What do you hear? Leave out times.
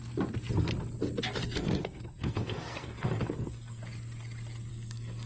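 A cluster of knocks and thumps against an aluminum jon boat and a plastic cooler as a caught fish is handled and put in the cooler, over a steady low hum.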